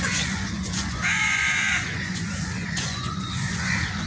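A crow cawing once, a single harsh call of well under a second about a second in. Fainter chirps of smaller birds sound around it.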